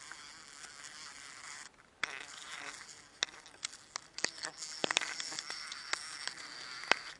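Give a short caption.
Plastic bags and a thin plastic bottle crinkling and crackling as gloved hands handle them, with scattered sharp clicks.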